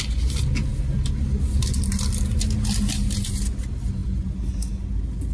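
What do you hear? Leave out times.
Steady low hum of a car engine idling, heard inside the cabin, with scattered light clicks and rustles of things being handled.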